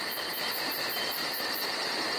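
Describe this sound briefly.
Night insects, crickets, trilling steadily in several overlapping high-pitched layers, one of them a very high, fast, even pulsing.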